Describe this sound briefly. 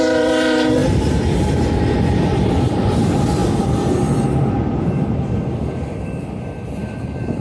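A BNSF GE ES44DC diesel locomotive sounds its multi-note air horn in four blasts, long, long, short, long: the standard warning for a grade crossing. A diesel rumble runs underneath, and after the last blast the locomotives and cars pass close by with loud wheel-on-rail noise.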